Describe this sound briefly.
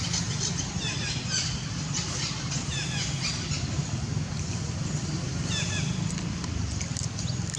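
Birds calling with repeated short, falling chirps over a steady low hum.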